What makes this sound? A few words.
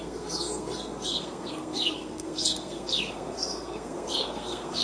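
songbird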